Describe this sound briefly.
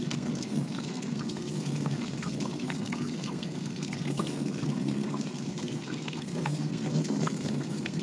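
Water bubbling up and trickling steadily over a flat fountain-style bird bath, with many short, high ticks scattered throughout.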